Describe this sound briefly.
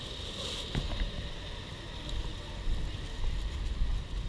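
Wind buffeting the microphone over a steady outdoor traffic hum.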